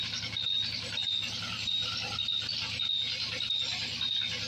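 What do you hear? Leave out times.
Large vertical band saw ripping a log lengthwise: a steady high hiss of the blade cutting wood.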